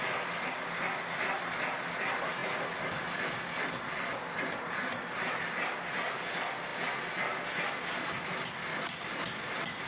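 Forging-shop machinery, a ring rolling machine and an air hammer, running with a steady mechanical din full of fast rattling, ratchet-like clicks. The clicks grow sharper and more distinct over the last few seconds.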